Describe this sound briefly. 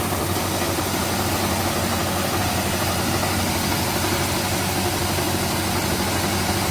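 Banglamark maize combine harvester running steadily under load, its engine and threshing machinery going while shelled maize kernels pour from the unloading spout. Steady, even machine noise with no break.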